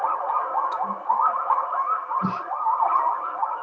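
A group of young eastern coyote pups howling together, many wavering, rising-and-falling calls overlapping.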